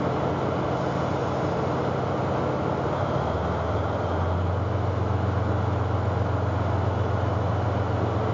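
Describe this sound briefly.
Diesel locomotive of the Seven Stars in Kyushu train idling at the platform with a steady low engine hum.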